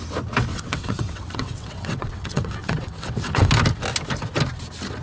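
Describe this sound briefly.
Plastic lower dash panel under the steering column of a 2002 Nissan Frontier being pulled and worked loose by hand: a run of plastic clicks, knocks and rattles as its clips let go.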